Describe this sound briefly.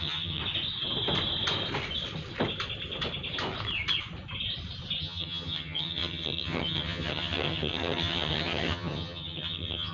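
Crickets chirping in a steady high trill at one pitch, breaking off briefly now and then. Soft rustling and light ticks come as cricket eggs are scattered by hand onto sawdust.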